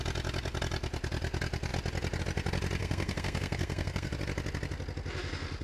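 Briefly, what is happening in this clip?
David Brown VIG1 aircraft tug's engine running steadily while the tug drives along.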